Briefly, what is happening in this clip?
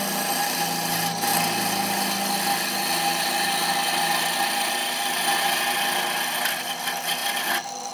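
A hand-held turning tool hollowing out the inside of a wooden vessel spinning on an electric wood lathe: a continuous rasping cut as shavings fly off.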